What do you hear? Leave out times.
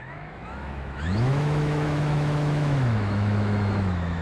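Onboard sound of an E-flite Turbo Timber's brushless electric motor and propeller whining under a rush of wind, its pitch stepping up and down with throttle changes.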